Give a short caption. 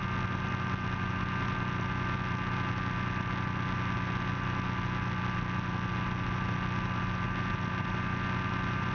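Ultralight floatplane's pusher engine and propeller running steadily in level cruise flight.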